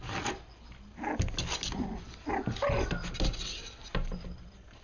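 Five-week-old Cavalier King Charles Spaniel puppies playing, with a few short yips and scuffling; the loudest yip comes about three seconds in.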